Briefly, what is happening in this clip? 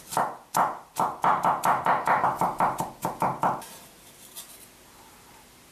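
A cleaver chops garlic cloves on a wooden cutting board.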